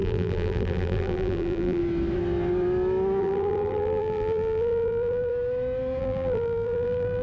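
Yamaha R6's inline-four engine heard from on board at speed: the revs fall for about two and a half seconds, then climb steadily under acceleration, with a brief dip about six and a half seconds in from a gear change before rising again.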